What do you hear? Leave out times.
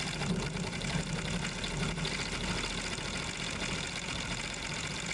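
Electric motor and plastic gear train of a LEGO Technic drill machine running, boring a thin bit into a pear.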